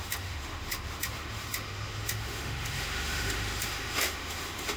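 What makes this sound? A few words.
switches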